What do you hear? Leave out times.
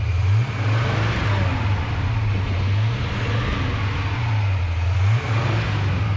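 Chevrolet 350 small-block V8 being revved again and again.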